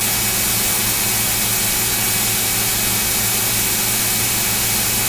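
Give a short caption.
Steady, loud hiss with a low hum and a few faint steady whining tones, unchanging throughout, like a running fan or motor.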